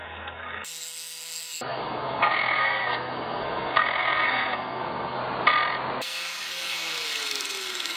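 Handheld angle grinder's abrasive disc grinding the end of a solid metal rod, heard in several short edited cuts with a brighter grinding sound coming and going three times. Near the end a tone falls slowly as the grinder spins down.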